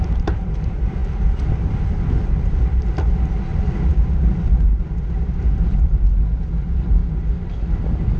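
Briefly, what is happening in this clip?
Wind buffeting the microphone of a camera on a road bicycle riding at about 20 mph, over a low rumble of tyres on asphalt, with a few light clicks.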